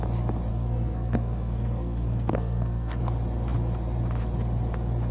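Steady low mechanical hum, typical of a window air conditioner running, with scattered light clicks and taps throughout.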